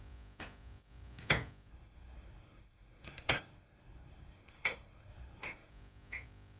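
A handful of short, sharp clicks at uneven intervals over a faint quiet background, the loudest about one and three seconds in, then fainter ones toward the end.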